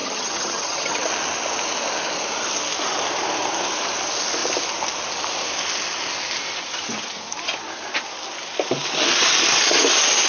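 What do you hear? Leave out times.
Diced squash, onion and green chiles sizzling on a hot clay comal as the chiles are blistered.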